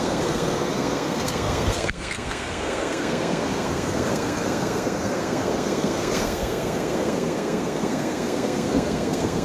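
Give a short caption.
Sea surf washing against shore rocks, a steady rushing with some wind.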